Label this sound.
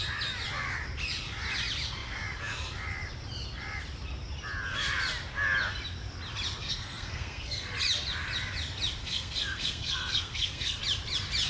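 birds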